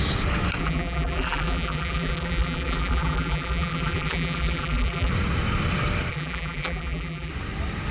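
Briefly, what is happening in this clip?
Steady low rumble of wind on the microphone aboard a small rowboat, with a few sharp clicks as fishing gear is handled.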